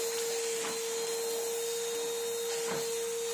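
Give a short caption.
Numatic Henry vacuum cleaner running steadily with a constant motor whine over a rushing of air, its hose and floor tool worked over carpet. Scattered clicks and knocks come through.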